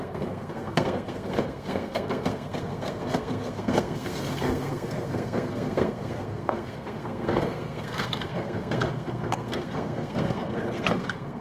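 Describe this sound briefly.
Wooden spoon scraping and stirring across the bottom of a hot aluminium kawali as marinade liquid sizzles and bubbles in it, deglazing the browned bits.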